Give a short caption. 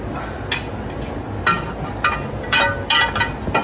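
Metal clinks and scrapes from a steel pry bar being worked in against a heavy ring-gear drum held up to the engine.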